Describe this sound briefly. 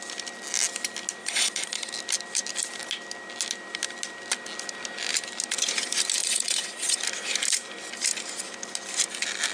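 A plastic Transformers action figure being posed by hand: many irregular clicks and clacks from its plastic joints and parts, with a few short bursts of handling rustle.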